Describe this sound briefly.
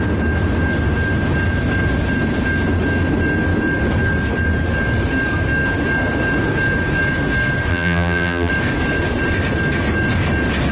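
Freight train's cars rolling past: a steady rumble of steel wheels on rail with a continuous high-pitched tone over it.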